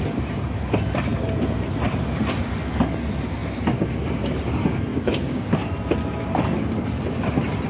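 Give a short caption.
Serra Verde Express passenger coaches rolling past, their steel wheels clattering over the rail joints in an irregular clickety-clack over a steady low rumble.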